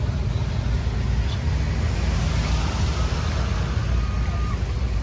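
Vehicle engine running with a steady low rumble, heard close from aboard the vehicle that is towing a stuck mud truck out by strap.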